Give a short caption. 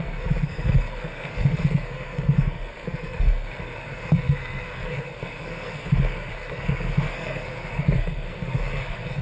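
Dirt bike engine running while the bike is ridden over a rough, rocky trail.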